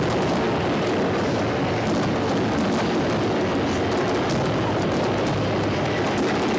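A fireworks display in full barrage: shells bursting and crackling one over another in a loud, continuous rumble, with many sharp crackles on top.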